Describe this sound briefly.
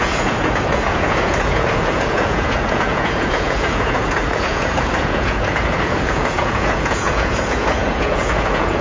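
Flatcars of a long freight train rolling past at speed: a steady rumble of steel wheels on rail.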